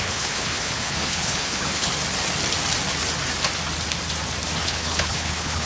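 Heavy rain falling steadily, hissing evenly, over a low steady hum.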